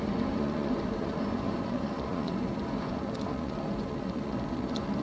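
Empty intermodal freight train rolling past: a steady rumble of wheels on rail, with a few faint high clicks.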